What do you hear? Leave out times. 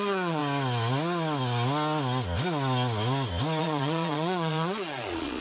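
Gas chainsaw cutting a large ash log with a dull chain, its engine speed wavering up and down as it bogs in the cut.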